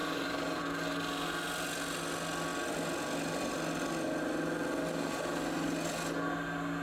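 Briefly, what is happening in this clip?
Wood lathe running with a steady motor hum while a turning tool cuts into the spinning wood of a bocote pendant and its waste block, a continuous scraping hiss. The cut breaks off briefly several times as the tool comes off the wood.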